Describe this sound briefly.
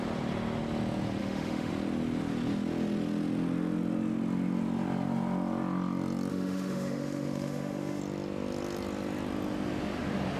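Jet airliner engines on landing approach.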